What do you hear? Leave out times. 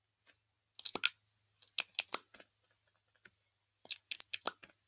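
Sharp clicks, taps and short scrapes of small plastic craft tools and containers being handled over slime.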